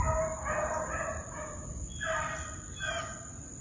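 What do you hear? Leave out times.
Pack of beagles baying faintly while running a rabbit: bursts of many overlapping bawls that come and go several times, with gaps between.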